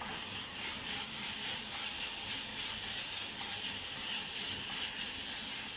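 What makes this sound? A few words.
frying food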